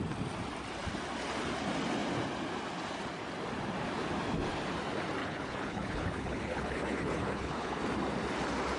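Sea waves surging and splashing against a rocky limestone shore: a steady rush of surf with swells about half a second and four and a half seconds in, and wind buffeting the microphone with a low rumble.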